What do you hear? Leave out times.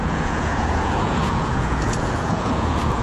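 Busy road traffic running past, a steady rumble and hiss of cars, heard from a moving bicycle with a heavy low rumble of wind on the camera's microphone.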